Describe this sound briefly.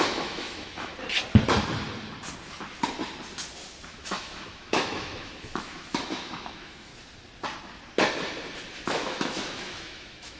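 Tennis ball hits off racket strings and ball bounces on an indoor hard court.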